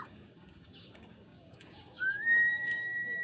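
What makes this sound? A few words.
whistle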